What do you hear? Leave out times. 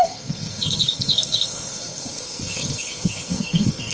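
Small birds chirping in the background over a run of soft low steps, broken by short high-pitched cries.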